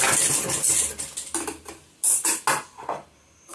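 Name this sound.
sewing machine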